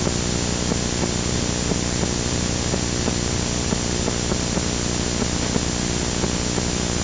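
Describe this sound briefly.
Playback noise from a blank stretch of videotape: a steady hiss over a buzzing hum with many overtones, with frequent faint irregular ticks of crackle.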